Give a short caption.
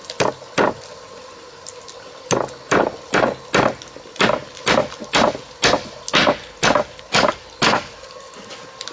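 Hammer driving nails into round wooden poles.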